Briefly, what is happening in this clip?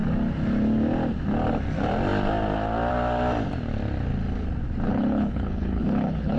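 Racing ATV engines revving hard and dropping off again and again as the riders accelerate and shift, with several engines overlapping.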